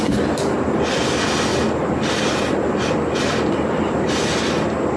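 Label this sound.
breath through straw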